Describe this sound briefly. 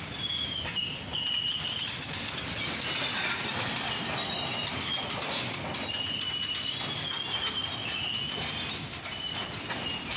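A freight train of petrol tank wagons rolling past: the wheels rumble on the rails with a wavering high-pitched wheel squeal throughout.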